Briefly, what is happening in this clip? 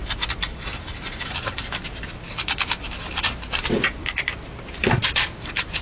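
Small plastic kit parts and screws being handled and worked with a hand tool on a workbench.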